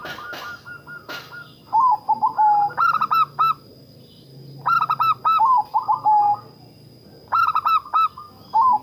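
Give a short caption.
Zebra dove (perkutut) cooing.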